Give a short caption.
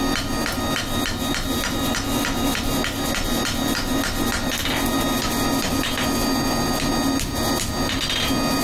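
Hand hammer striking red-hot square steel bar on an anvil.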